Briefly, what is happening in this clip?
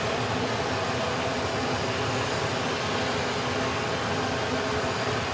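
Steady machinery noise of a cargo loader working at a C-17's cargo ramp on the flight line.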